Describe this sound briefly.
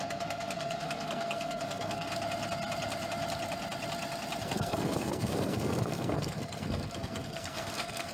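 Rigitrac SKH95 tractor engine running steadily under load with a steady high whine, driving a Mense RP 8L clearing shear on its boom as it cuts through shrubs.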